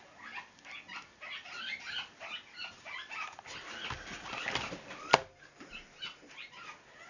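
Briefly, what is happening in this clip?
A household pet calling over and over in short, scattered cries.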